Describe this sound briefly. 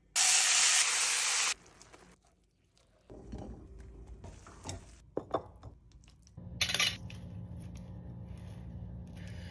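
Kitchen prep sounds: a metal fork clinking and scraping in a tin can, and utensils knocking against dishes in several short spells of clatter.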